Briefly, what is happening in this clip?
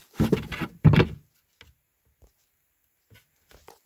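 Handling noise from a phone being moved about by hand: scattered faint rustles and clicks.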